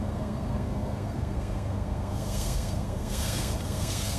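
Low, steady rumble of a car standing in city traffic, heard from inside the cabin, with three short hisses in the last two seconds.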